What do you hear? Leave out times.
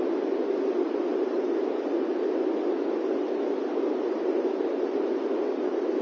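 Electric fan running steadily: an even, low rushing noise that never changes.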